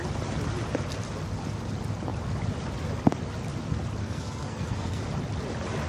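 Steady low rushing of wind and water, with one short sharp knock a little over two and a half seconds in.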